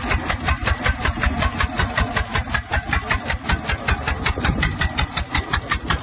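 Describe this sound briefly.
The horizontal two-cylinder engine of an International Harvester Titan 10-20 vintage tractor runs under load as it pulls a plough, making a steady, even rhythm of exhaust beats.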